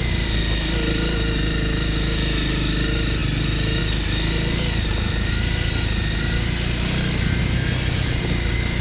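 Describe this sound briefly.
Honda CRF250L's single-cylinder four-stroke engine running while the dirt bike is ridden at an even pace, its pitch rising and dipping slightly with the throttle.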